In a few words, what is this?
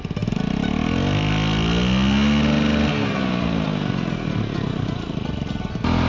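scooter engine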